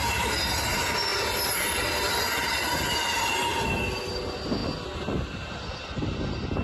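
Amtrak San Joaquin passenger train running over the crossing: steel wheels rumbling and clattering on the rails with a thin squeal. The sound fades over the second half as the last car clears, leaving scattered knocks.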